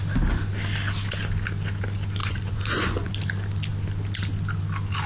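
Crisp chocolate wafer sticks being bitten and chewed: a string of small irregular crunches and clicks, with one sharper crack a little over a second in.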